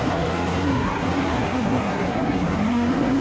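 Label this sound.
road traffic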